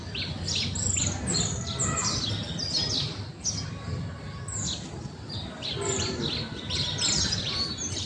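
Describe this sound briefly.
Many small birds chirping in a dense, continuous chorus of quick high chirps.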